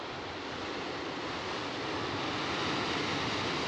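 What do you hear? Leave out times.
Sea surf.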